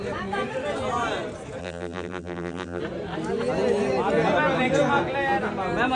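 Chatter of several people talking over one another, a busy babble of voices with no single clear speaker.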